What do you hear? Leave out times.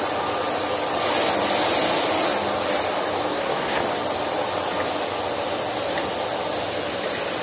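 Steady machine noise from a large pneumatic heat press and its surroundings.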